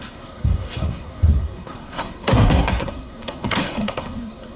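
A few low footfalls walking away, then a door swinging shut with a heavy thud about halfway through, followed by a few sharp clicks.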